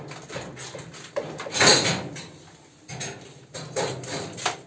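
Hands tossing pieces of food with onions and garlic in a metal baking tray: irregular rustles and light clinks, with one louder clatter about two seconds in.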